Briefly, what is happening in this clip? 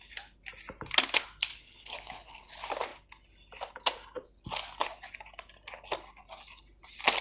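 Paper envelopes being cut with scissors, torn and opened by hand: faint, scattered crinkles, rustles and tearing snaps.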